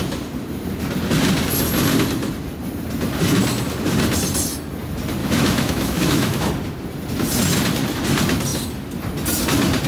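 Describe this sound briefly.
Autorack freight cars rolling past close by.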